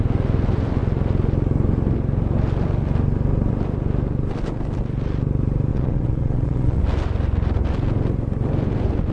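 Motorcycle engine running at road speed with wind rushing over the microphone; the engine note drops about seven seconds in.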